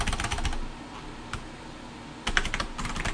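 Rapid typing on a computer keyboard in two short bursts of keystrokes, with a couple of single keystrokes between them.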